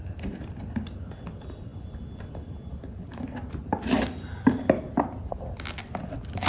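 Foil induction seal on a plastic whey protein tub being picked at with a fingernail: scattered small scratches and clicks, then the foil crinkling and tearing as it is lifted and peeled back near the end, the loudest part.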